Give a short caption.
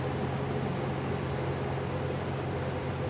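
A large diesel engine idling.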